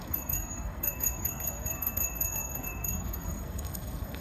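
Bright bell-like chime ringing in rapid repeated strikes on one steady pitch. There is a short run near the start, then a longer run that stops about three and a half seconds in.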